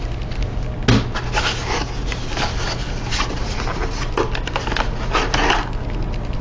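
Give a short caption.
Cardboard packaging of a boxed CPU being handled: flaps and inserts rustling and scraping, with sharp clicks and knocks now and then.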